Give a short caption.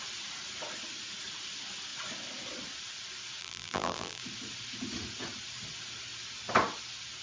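Shrimp frying in butter in a small skillet: a steady sizzle with a few sharp clicks.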